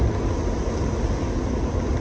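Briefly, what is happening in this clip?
1966 Chevrolet Chevelle driving, heard from inside the cabin: its engine gives a steady low drone over road noise.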